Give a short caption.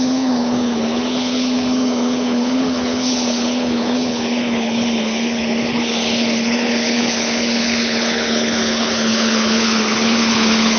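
Pulling tractor's diesel engine during a pull.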